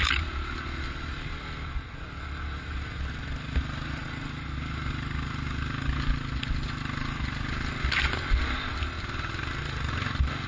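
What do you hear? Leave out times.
Dirt bike engine running while riding a rough trail, heard through a helmet-mounted camera with low wind rumble and rattling, punctuated by about five sharp knocks.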